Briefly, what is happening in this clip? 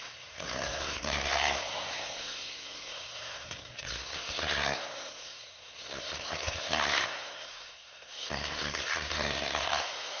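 Milwaukee 1-1/8 in. SDS-Plus rotary hammer driving a 4 in. wide floor-scraper chisel, hammering and scraping as it breaks ceramic floor tile and thin-set off concrete.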